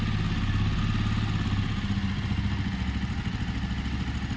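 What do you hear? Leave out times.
Jawa Perak's single-cylinder engine running steadily at idle, recorded close to the exhaust.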